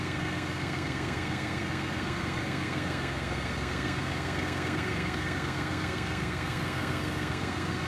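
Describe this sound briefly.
John Deere tractor engine running steadily at idle while it carries a welding table on its front forks.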